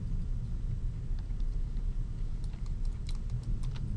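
Scattered clicks of a computer keyboard and mouse, more of them in the second half, over a steady low hum.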